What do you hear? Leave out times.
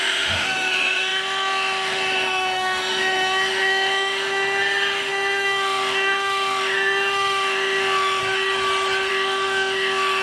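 Corded handheld 12-volt car vacuum cleaner, powered from the car's lighter socket, running steadily with a constant high motor whine while its nozzle vacuums the floor carpet.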